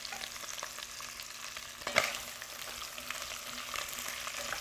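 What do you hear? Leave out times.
Chicken pieces sizzling in hot sesame oil in a cast-iron pot, with small crackling pops as pieces are added and moved with a wooden spatula.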